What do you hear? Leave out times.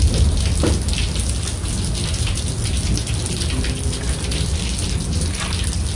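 Steady rain falling over a low rumble, during a thunderstorm.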